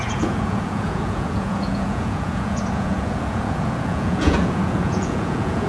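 Outdoor background: a steady low rumble with a few faint, short high chirps, and one sharp knock about four seconds in.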